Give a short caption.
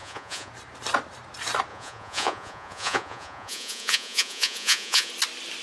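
A mortar hoe scraping and chopping through decomposed-granite soil and white powder in a plastic mortar tub during hand mixing.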